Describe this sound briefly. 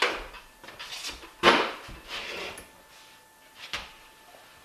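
Knocks and scrapes of wooden cabinet framing being handled on a wooden floor, with footsteps.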